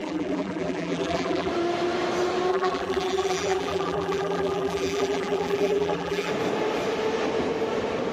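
Metro train heard from inside the car as it picks up speed: the traction motors' whine rises steadily in pitch over the rumble of the running gear, levelling off near the end.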